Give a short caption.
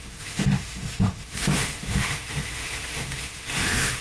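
Plastic wrapping rustling and crinkling as a glass jar is unwrapped by hand, with a few sharp clicks.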